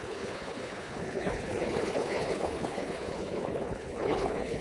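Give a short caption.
Lake Michigan waves breaking and washing up a pebbly shore, with wind rumbling on the microphone.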